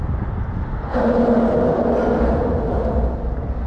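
Steady low rumble of traffic on the bridge overhead. About a second in, a louder, steady humming drone joins it and holds.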